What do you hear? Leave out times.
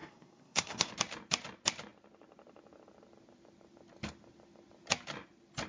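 Old manual typewriter typing.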